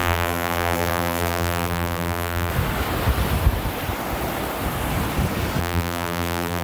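Sea surf breaking and washing up a sandy beach, with strong wind buffeting the microphone in a gusty low rumble. The sound drops out for a moment just after the start.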